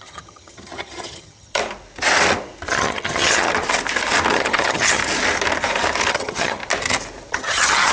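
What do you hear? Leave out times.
A plaster rock casting rubbed on a sheet of sandpaper to shape its edge to fit the next rock.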